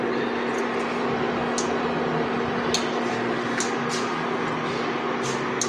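Induction cooktop running with a steady hum and hiss, heating a steel saucepan of melting paraffin wax. A few faint, sharp ticks come at irregular moments.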